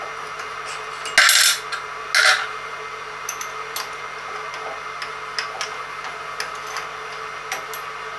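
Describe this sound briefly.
Steel drill bits and small tooling being handled and set down on metal, clinking.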